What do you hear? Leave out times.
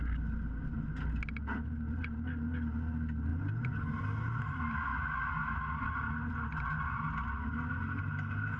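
Lexus GS300 drift car's engine revving up and down under hard driving, heard from inside the stripped, caged cabin.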